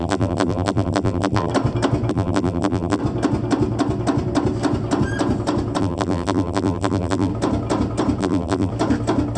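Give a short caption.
A 1952 Field Marshall Series 3A's single-cylinder two-stroke diesel engine running with a steady, rapid, even beat.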